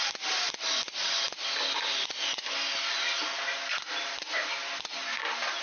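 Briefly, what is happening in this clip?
Pneumatic brad nailer firing a quick irregular series of sharp shots, about a dozen, as nails are driven into the joints of a pine frame.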